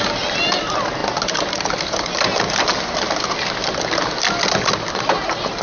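Plastic sport-stacking cups being rapidly stacked and unstacked on a stacking mat: a quick, uneven run of light clicks and clacks.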